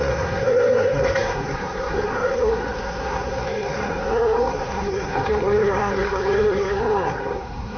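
Electric reach truck's hydraulic lift pump whining steadily as the mast raises a loaded pallet. The pitch steps down slightly about a second in and sags near the end as the lift eases off.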